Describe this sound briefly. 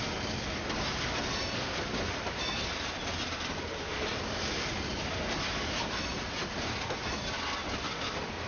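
Covered hopper grain cars of a freight train rolling past close by: a steady rumble of steel wheels on rail with rapid clicking over rail joints, and brief high wheel squeals now and then.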